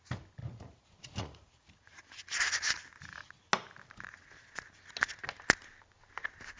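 Handling knocks and clicks as a downrigger is moved and seated in its mount on a plastic kayak: a few dull thumps, a short scrape, then several sharp clicks.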